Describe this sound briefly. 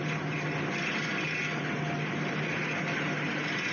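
Car ferry's engines running steadily under way, a constant low drone with a mid-pitched hum on top, heard from the open stern deck together with the rush of the churned wake.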